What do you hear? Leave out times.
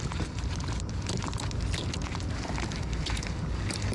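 Scattered, irregular clicks and knocks from handling a baitcasting rod and reel on a plastic kayak, over a steady low hum.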